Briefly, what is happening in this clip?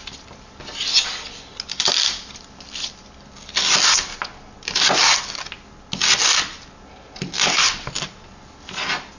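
Knife cutting food on a cutting board.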